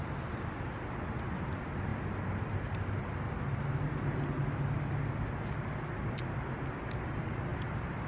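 Steady road traffic noise with a low engine hum underneath.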